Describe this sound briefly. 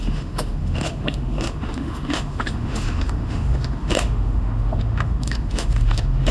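A person chewing sushi close to the microphone, with soft mouth sounds and scattered small crunchy clicks.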